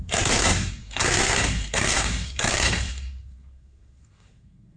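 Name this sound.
power tool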